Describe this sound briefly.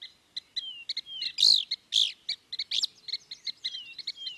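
Bird calls.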